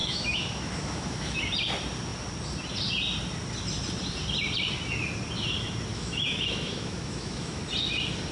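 A bird calling in woodland: a dozen or so short chirping notes, roughly one a second. A steady thin high tone and low outdoor background noise run beneath it.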